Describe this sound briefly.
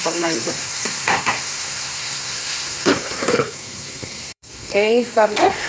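Chopped tomatoes frying in oil in an iron kadhai, giving a steady sizzle while a steel ladle stirs them.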